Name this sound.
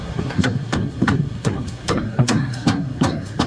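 hammer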